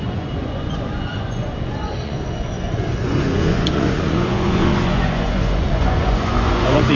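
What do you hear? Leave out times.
Street traffic.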